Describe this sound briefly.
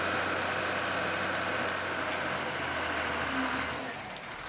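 Case 1085B Cruz Air wheel excavator's six-cylinder turbo diesel engine running steadily while the boom and bucket are worked.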